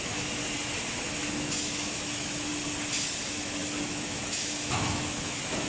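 Machinery of an automatic plywood hot press line running. There is a steady hum with a high hiss, broken by several short mechanical knocks about every second and a half, the loudest one near the end.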